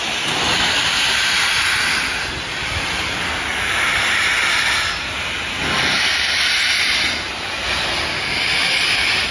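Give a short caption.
BR Standard Class 4 4-6-0 steam locomotive No. 75069 moving off slowly with its cylinder drain cocks open.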